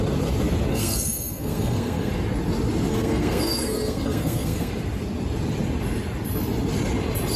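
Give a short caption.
CSX intermodal freight train's container and trailer cars rolling past with a steady loud rumble of steel wheels on rail.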